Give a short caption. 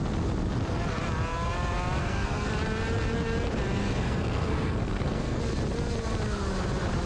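125cc two-stroke KZ shifter kart engine at racing pace, heard onboard; its pitch climbs and drops again and again as the driver accelerates out of corners and lifts into them, with runs of quick rises as it is taken up through the gears.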